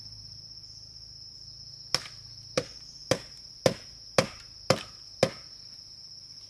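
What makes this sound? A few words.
wood chopping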